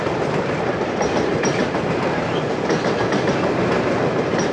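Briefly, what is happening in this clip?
Freight wagons loaded with steel pipes rolling past: a steady rumble of wheels on rail with repeated clicks over the rail joints.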